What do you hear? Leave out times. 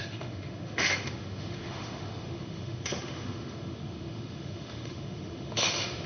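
Pieces of scrap metal clinking and clanking as they are dropped one by one into a plastic crate, at irregular intervals.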